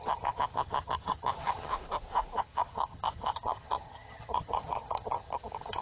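A sea catfish (badukang) croaking while held in the hand: a long, even run of short grunting pulses, about five a second, which these catfish give when handled out of the water.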